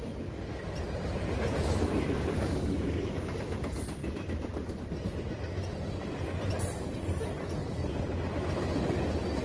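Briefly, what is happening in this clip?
Freight cars of a long train rolling past: a steady rumble of steel wheels on rail with clickety-clack over the rail joints and scattered sharp clicks, swelling and fading in waves.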